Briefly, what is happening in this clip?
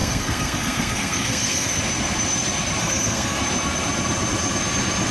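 Boeing CH-47F Chinook running on the ground, its twin Lycoming T55 turboshaft engines and tandem rotors turning. A high turbine whine rises slowly in pitch over a steady loud rush.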